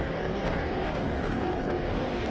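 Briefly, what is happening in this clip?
ATV engine running steadily while riding along at road speed, its pitch rising and falling slightly with the throttle.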